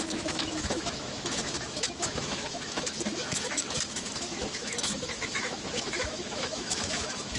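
Soft rustling and light knocks from a bedsheet and pillows being straightened and stacked, with faint bird calls in the background.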